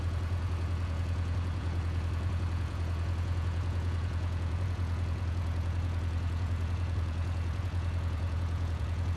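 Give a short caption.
Antique tractor engine idling steadily, with an even, low firing beat that holds the same pitch throughout.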